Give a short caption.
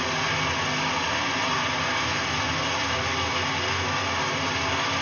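Field of dirt Super Late Model race cars running flat out around the track, a loud, steady blend of many V8 race engines.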